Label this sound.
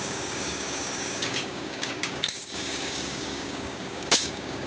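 injection moulding machine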